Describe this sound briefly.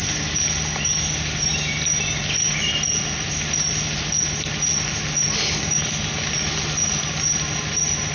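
Rainforest insect calling.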